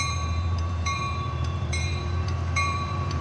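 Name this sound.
train horn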